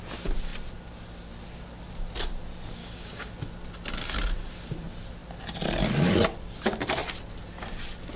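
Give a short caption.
A taped cardboard trading-card shipping case being opened by hand: cardboard rubbing, scraping and tearing in irregular bursts.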